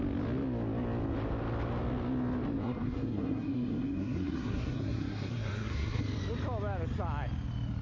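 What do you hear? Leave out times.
Honda CRF250F air-cooled four-stroke single-cylinder dirt bike engine running hard at close range, its pitch rising and falling as the throttle is worked through the track's turns.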